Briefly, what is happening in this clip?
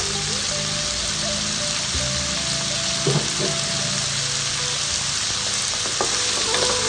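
Petai (stink beans) and pounded chili and shallots sizzling in hot oil in a pan as they are stirred, with a few sharp clicks of the utensil against the pan.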